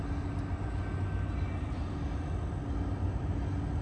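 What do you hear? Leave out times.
Steady rumble of road traffic crossing the elevated highway bridge overhead, heaviest in the low end, with a few faint steady tones above it.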